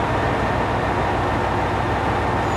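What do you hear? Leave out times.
Diesel engines of a Chizu Express HOT7000-series diesel multiple unit running as the train pulls out of the station.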